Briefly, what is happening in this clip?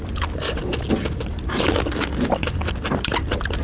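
Close-up eating of panipuri: crisp hollow puri shells filled with spiced water crunching and being chewed wetly, one after another, a dense run of crackles and mouth sounds sped up to double speed.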